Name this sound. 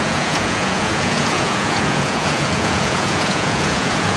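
rain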